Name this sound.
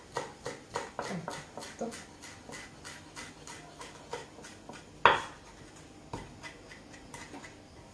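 stirring utensil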